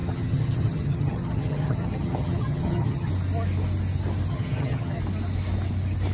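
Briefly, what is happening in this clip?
Wind rumbling steadily on the phone's microphone, with faint voices in the distance.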